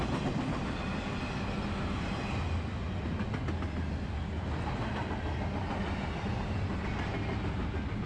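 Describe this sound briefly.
Double-stack intermodal container cars of a freight train rolling past: a steady, loud rumble of steel wheels on rail with clickety-clack clatter.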